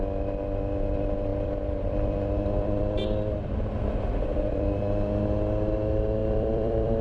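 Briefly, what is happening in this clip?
Onboard sound of a Kawasaki Z900's inline-four engine under way, over steady wind rumble. The engine note climbs slowly through each stretch and drops back several times as the bike changes gear.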